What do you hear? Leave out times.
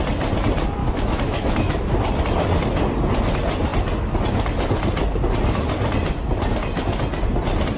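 Freight train of tank wagons passing a level crossing at close range: a loud, steady rumble and clatter of wheels, with a regular beat of wheelsets over rail joints.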